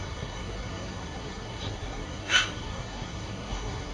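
A steady low rumble of wind on the microphone, with faint high chirps and one brief, louder bird chirp a little past halfway.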